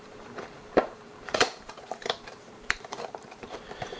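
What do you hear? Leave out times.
Cardboard packaging boxes handled and set down on a desk: scattered, irregular sharp taps and knocks over a faint steady hum.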